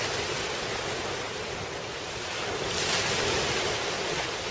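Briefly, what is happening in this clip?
Sea surf breaking and washing up a pebble beach.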